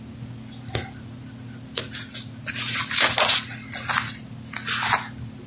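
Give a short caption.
Pages of a small 1946 paper booklet being turned by hand.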